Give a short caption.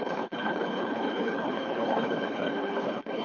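JR Kyushu 103 series (1500 subseries) motor car MoHa 103-1510 running, heard from inside the car.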